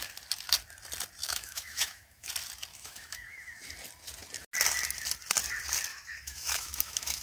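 Rustling and crackling of dry leaf litter, many small irregular crackles as it is stepped on or pushed aside.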